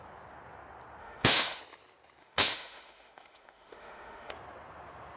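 Two shotgun shots about a second apart, both barrels of a double-barrelled shotgun fired in quick succession, each loud with a brief echoing tail. A faint click follows near the end.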